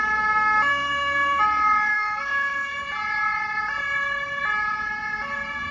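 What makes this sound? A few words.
siren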